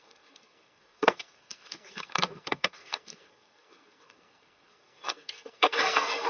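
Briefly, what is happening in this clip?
Metal wrench clicking and clinking on the bolt jaws of a homemade wood-lathe chuck as a beech blank is tightened in it, in irregular sharp clicks.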